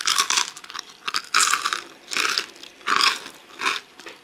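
A person chewing food close to the microphone, with regular chews at about three every two seconds.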